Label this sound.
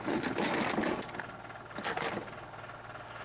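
computer parts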